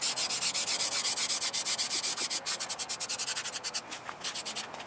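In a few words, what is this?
spray can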